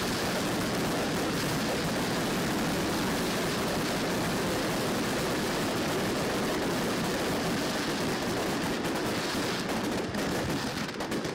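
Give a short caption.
Display fireworks finale barrage: many shells launching and bursting at once, their reports and crackle running together into one continuous loud din with no gaps. The recording is so loud that it stays pinned at its maximum level throughout.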